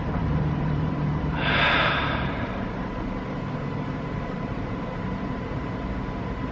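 A man letting out a long breath, a sigh of about a second, starting about a second in, over a low steady hum.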